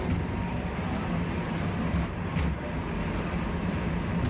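M-24 vintage tram running, heard from inside its wooden passenger saloon: a steady low rumble of the running gear on the rails, broken by four sharp clacks.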